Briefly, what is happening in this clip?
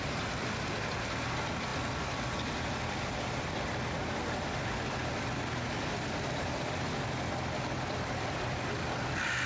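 A vehicle engine running steadily at low speed, a constant low rumble throughout.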